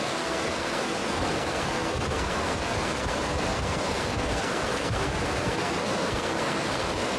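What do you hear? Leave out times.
Shallow mountain stream rushing and splashing over boulders, a steady rush of water.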